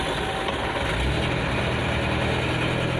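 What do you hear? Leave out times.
Vehicle engine running with a steady low drone as it drives slowly over a rough, muddy dirt yard and road, its pitch shifting now and then.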